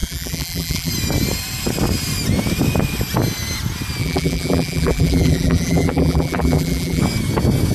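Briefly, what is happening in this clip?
Electric drive motors of a radio-controlled Bruder Cat D5 model bulldozer whining steadily, wavering in pitch as it drives, while its tracks and blade crunch and clatter through loose gravel.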